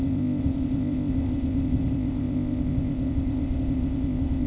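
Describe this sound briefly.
Small ultrasonic cleaner running.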